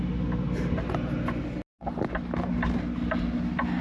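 Steady low mechanical hum with a few light clicks and knocks. It cuts out completely for a moment just under two seconds in, then carries on.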